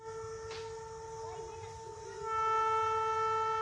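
Single-coach railbus sounding one long, steady horn note that grows louder and brighter about two and a half seconds in, over the low rumble of its running.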